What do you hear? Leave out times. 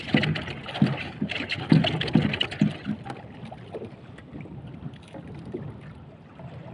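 Wind buffeting the microphone and waves slapping against the hull of a small boat on choppy sea, with a few sharp knocks.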